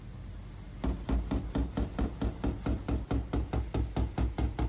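Rapid, even hammer blows, about five a second, starting about a second in: a body-shop hammer beating out a dent in a car's sheet-metal body panel.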